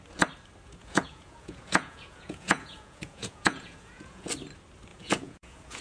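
A cleaver chopping a carrot on a thick round wooden chopping block: seven sharp chops, about one every three-quarters of a second.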